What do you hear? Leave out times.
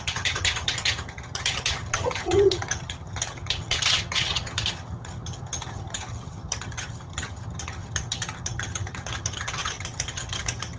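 Aerosol spray can being shaken, its mixing ball rattling in quick clicks.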